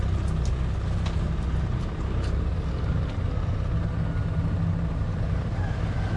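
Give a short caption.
Small boat's engine running steadily, a continuous low drone.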